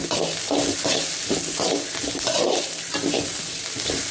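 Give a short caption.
Sliced onions sizzling as they fry in a metal pan, with a spatula stirring and scraping against the pan in many quick, irregular strokes over a steady hiss.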